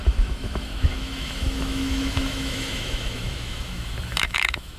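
Jet ski running on open water, heard from aboard: a steady engine hum with scattered low thumps, and two loud short bursts of noise about four and a half seconds in.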